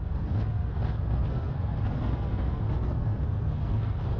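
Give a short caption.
Car driving at a steady speed: a steady low engine hum with road and wind noise, heard through a camera mounted on the outside of the bonnet.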